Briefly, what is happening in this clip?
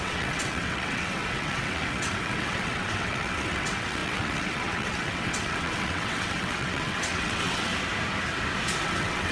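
Continuous-motion automatic sealer and shrink tunnel (GH-3015CM with SF-5030LG) running.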